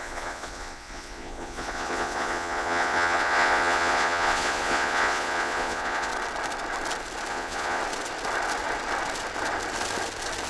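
Small category 1 consumer firework burning with a steady hiss and dense crackling. It swells about a second in and dies down near the end.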